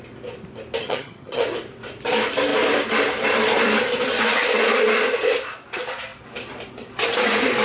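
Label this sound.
human voice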